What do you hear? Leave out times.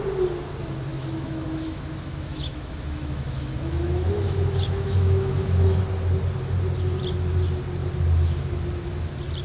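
A motor running steadily.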